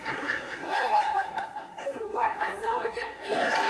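Live laughter in pulsing bursts, then an audience breaking into applause about three and a half seconds in, marking the end of a scene.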